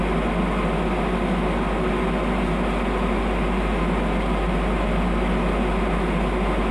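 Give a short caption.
Stationary EN64 Acatus electric multiple unit humming steadily: its fans and auxiliary equipment running while it stands at the platform, with several steady hum tones and no change in level.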